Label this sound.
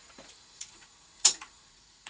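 push buttons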